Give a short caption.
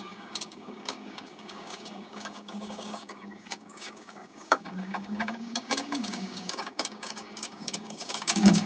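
Scattered clicks, knocks and rattles of a cat scratching post's parts and a hex key as the post is screwed back together.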